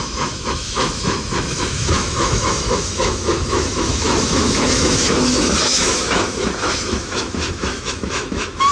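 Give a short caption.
Steam locomotive running, heard from the footplate: fast, even exhaust beats with hissing steam.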